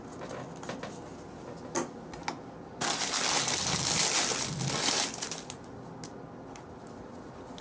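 Packaging wrapper on a roll of splinting material crinkling loudly for about three seconds as it is handled and opened, starting a little before midway. Before it there is soft rustling of the padding on the table and one sharp click.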